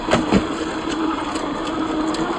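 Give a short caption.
A small electric motor running with a whine.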